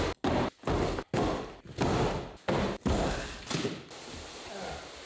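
A rapid series of loud thumps and bumps from cardboard boxes and gear being handled close to the microphone, each cut off abruptly, about seven in the first four seconds. A softer rustling follows near the end.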